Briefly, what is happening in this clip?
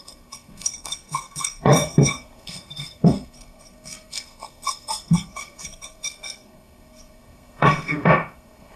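Kitchen knife blade scraping the scales and slime off a sweetfish (ayu) on a wooden cutting board, in quick repeated strokes with a few louder knocks of the blade against the board.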